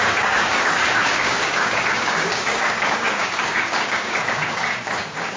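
Audience applauding: many hands clapping in a dense, steady patter that thins out and dies away near the end.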